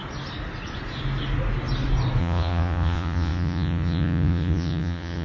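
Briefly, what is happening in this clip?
Birds chirping over and over in quick short calls, against a street background.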